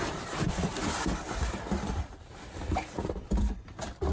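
Cardboard being handled: a corrugated shipping box's flaps and packing cardboard scraped and knocked about, with scattered light thumps as a shoebox is lifted out.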